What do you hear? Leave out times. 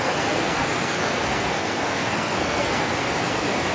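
Muddy floodwater rushing fast down a channel, a steady, unbroken wash of moving-water noise that never lets up.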